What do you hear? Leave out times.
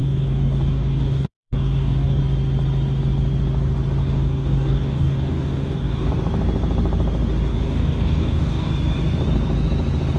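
Helicopter cabin noise.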